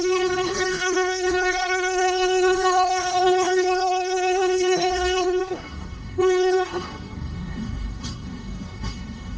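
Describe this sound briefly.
Mysuru–Chennai Shatabdi Express running at speed, its wheels clattering over rail joints and points in a fast, uneven run of clicks.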